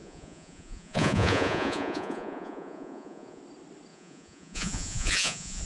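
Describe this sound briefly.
Three shots from a 12-gauge AK-pattern semi-automatic shotgun (SDS Imports AKSA S4) firing slugs.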